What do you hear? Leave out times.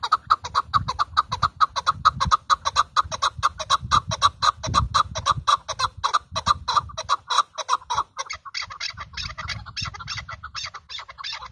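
Chukar partridge calling.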